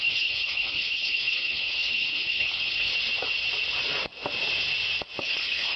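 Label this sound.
insects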